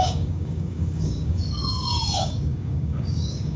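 Dog whining faintly while held in a sit-stay: a few short, falling high-pitched whines, the longest about two seconds in.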